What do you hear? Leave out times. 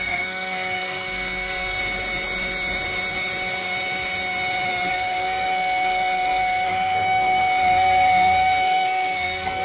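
Handheld power tool spinning a rotary brush against an oily engine valve cover, a steady high motor whine as it scrubs off baked-on oil sludge.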